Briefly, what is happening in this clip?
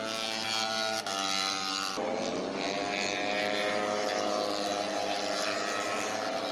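Racing motorcycle engines at full throttle on the circuit, several at once, revving up through the gears.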